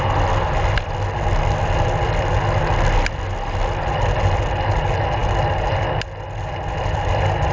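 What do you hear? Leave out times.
Steady rush of wind and road vibration on a handlebar-mounted action camera as a road bike rides along a town road, with car traffic around.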